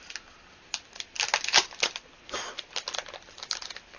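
A small plastic snack wrapper crinkling and crackling as it is worked open by hand. There is a brief quiet at first, then a run of crackles from about a second in.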